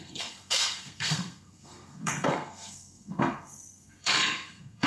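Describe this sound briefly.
Knocks and clunks at a kitchen cupboard as a glass bottle is put away on a shelf and pepper grinders are taken out.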